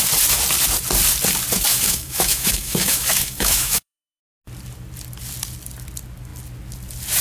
Running Footsteps on Grass
Foley recordings of running through grass and/or leaves.